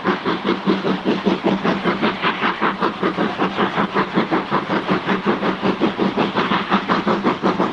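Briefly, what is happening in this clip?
LMS Jubilee three-cylinder 4-6-0 steam locomotive working hard under load, its exhaust beating in a rapid, even rhythm as it passes.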